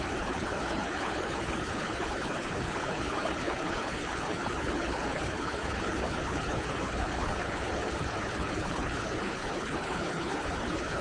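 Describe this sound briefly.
A river running fast and shallow over rocks, a steady rush of water.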